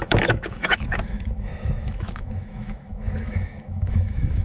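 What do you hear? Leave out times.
Trail-running footsteps in Salomon Speedcross 4 shoes on a stony path, with wind buffeting the microphone.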